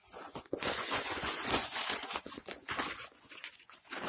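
Packaging crinkling and rustling irregularly as small boxes are pulled out of a shipping package by hand, starting a little under a second in.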